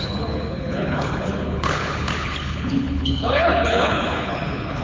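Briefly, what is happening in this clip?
Badminton rally in an indoor hall.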